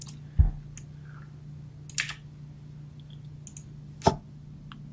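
A few scattered computer mouse clicks and keyboard taps over a faint steady low hum: a low thump about half a second in, smaller clicks through the middle, and the loudest sharp click about four seconds in.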